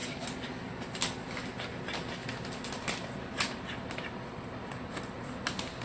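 Shetland sheepdog nibbling and chewing a sweet potato stick treat straight from a hand-held packet: irregular sharp clicks of teeth and chewing, four of them louder.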